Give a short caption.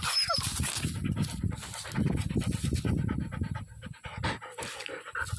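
Dog panting quickly and close to the microphone.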